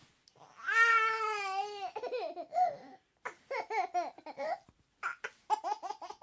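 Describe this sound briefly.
A baby laughing in repeated bouts, some as quick runs of short laugh pulses and some as longer wavering, high-pitched held laughs, with babbling between them.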